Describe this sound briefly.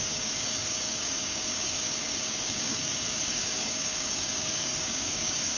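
Pressure cooker under pressure, steam hissing steadily from its lid valve, with a faint steady tone beneath the hiss.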